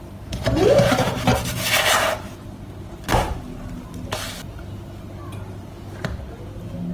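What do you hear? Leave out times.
Slotted spatula scraping and clicking against a non-stick frying pan as a flatbread is turned, in several short bouts with quiet gaps between them.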